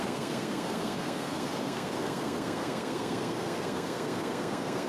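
The Rhine Falls roaring close up: a loud, steady rush of white water pouring over the falls.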